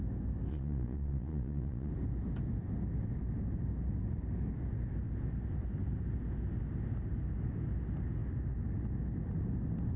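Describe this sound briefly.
Inside the passenger cabin of an N700-series Shinkansen running at speed through a tunnel.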